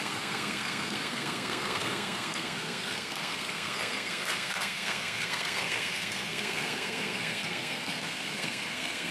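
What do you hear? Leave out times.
Several battery-powered Plarail toy Shinkansen trains running together on plastic track: a steady whirr of their small motors and the rattle of their wheels on the track, with occasional sharp clicks.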